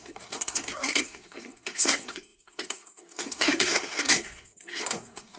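A long knife and carving fork sawing through roast pork skin and meat, with irregular scrapes and clicks of the blade and tines against the plate, loudest about two seconds in and just after four seconds.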